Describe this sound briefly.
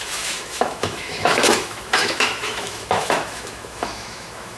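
Handling noise from a hard plastic laser power meter: a string of irregular clicks, knocks and clatters as it is turned over and set down on a bench.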